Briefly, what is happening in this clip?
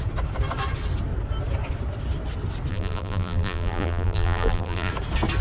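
A thin wire being pushed and scraped down the tubes of a choked truck radiator core to clear the blockage: irregular short scratching strokes over a low steady rumble.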